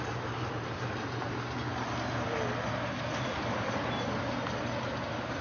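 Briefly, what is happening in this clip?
Steady low mechanical hum over constant outdoor background noise, with a few faint clicks.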